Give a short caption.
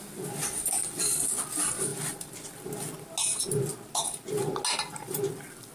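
Hands mashing and mixing boiled potatoes with chopped coriander in a steel plate: irregular soft squishing and scraping against the metal.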